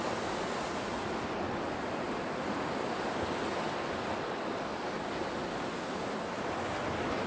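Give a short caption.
Lake surf washing steadily against the shore, a continuous rushing noise with no breaks. A thin high hiss fades in and out above it.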